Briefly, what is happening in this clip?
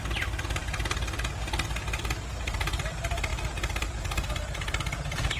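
Diesel tractor engine running steadily with an even low chugging, with a few short higher falling squeaks over it.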